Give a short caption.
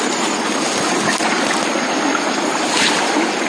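Steady rushing outdoor noise.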